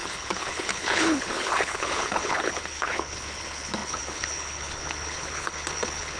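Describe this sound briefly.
Wooden spatula stirring crab stir-fry in a wok.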